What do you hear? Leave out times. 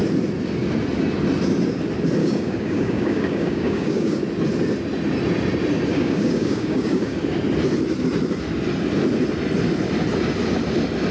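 Freight cars rolling past: a loud, steady rumble of steel wheels on rail with a clickety-clack of wheels over rail joints. The train is made up of refrigerated boxcars and lumber-loaded flatcars.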